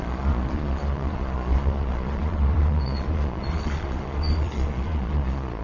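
Sheffield Supertram running along the track, heard from inside the passenger saloon: a steady low rumble of wheels on rail, with a few faint short high squeaks scattered through it.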